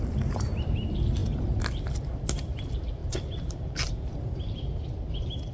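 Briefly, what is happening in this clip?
A small songbird calling over and over in short, slightly rising chirps, against steady low outdoor background noise.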